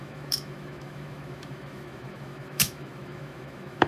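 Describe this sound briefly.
Poker chips clicking against one another as a bet is counted off a stack and set down on a craps layout: a dozen or so sharp clicks at uneven intervals, over a steady low hum.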